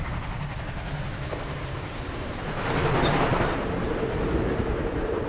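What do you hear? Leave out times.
Union Pacific 844, a 4-8-4 steam locomotive, approaching and passing at speed.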